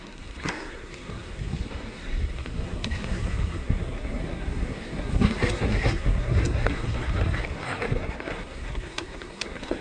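Mountain bike descending a dirt and rock singletrack: tyres rumbling over the ground and wind buffeting the microphone, with scattered clicks and rattles from the bike. The rumble grows a couple of seconds in and is heaviest through the middle, then eases.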